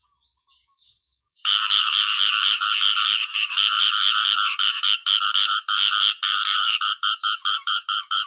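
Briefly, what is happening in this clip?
Khiat i-mo frogs (a small Thai frog) calling in long bouts of rapid, evenly pulsed croaks, broken by short pauses.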